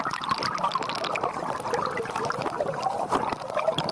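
Water gurgling and bubbling over a phone's microphone as the phone is moved along under water, a dense continuous crackle of small bubble pops.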